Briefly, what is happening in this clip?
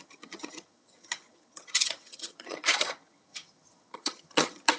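Screwdriver turning out the motherboard's mounting screws in a steel PC tower case: irregular clusters of small metallic clicks and ticks with short pauses between them.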